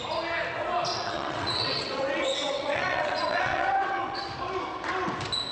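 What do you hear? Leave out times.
Live basketball game sounds in a large gym: a basketball bouncing on the hardwood court, short high sneaker squeaks, and players and spectators shouting and talking, echoing in the hall.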